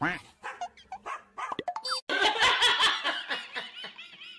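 Dog barking at a stuffed toy tiger, about half a dozen sharp barks in quick succession. After about two seconds the barks give way to a louder, dense mixed sound that ends in a wavering high tone.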